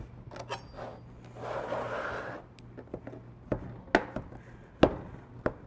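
Chef's knife slicing cooked chicken tenderloins on a plastic cutting board. Light taps and scrapes come and go, with a brief scraping noise about one and a half seconds in and two sharper knocks of the blade on the board near the end.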